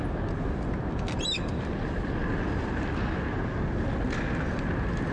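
Steady low rumble and hiss of airport terminal ambience in a baggage-claim hall, with a brief high chirp about one and a half seconds in.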